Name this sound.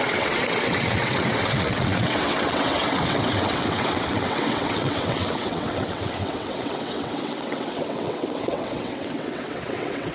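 water gush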